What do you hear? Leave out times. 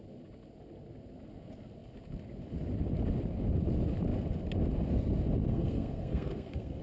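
Mountain bike descending a dirt trail at speed: a dense rumble of tyres and wind buffeting the microphone, with scattered clicks and knocks from the bike.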